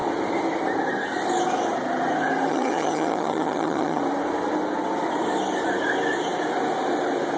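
Go-karts lapping a track, their motors' pitch rising and falling as they speed up and slow down.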